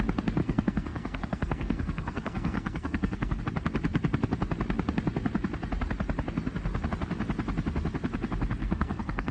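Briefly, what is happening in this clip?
Light helicopter's engine and rotor heard from inside the cabin in steady forward flight: a low drone with a fast, even chopping beat.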